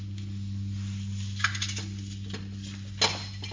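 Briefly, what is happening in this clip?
Hand tools and metal parts clinking and knocking in an engine bay as a starter motor is worked loose.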